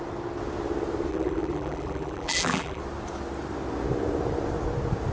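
A single shot from an 80 lb pistol crossbow, heard from the target end. About two seconds in, the string snaps, and a fraction of a second later comes the louder smack of the bolt striking a foam block target. A steady low hum runs underneath.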